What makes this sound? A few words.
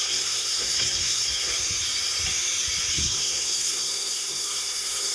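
water tap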